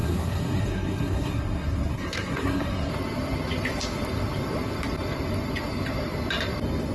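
Steady hiss of a gas wok burner, with a handful of sharp metal clinks from a steel ladle against the wok as cooking oil is poured in.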